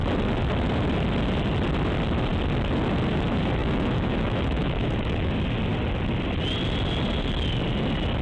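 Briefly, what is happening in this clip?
The 70mm SAPAC MB-1 electric ducted fan of an RC jet in flight, heard from an onboard camera: a loud, steady rush of fan and airflow with wind on the microphone.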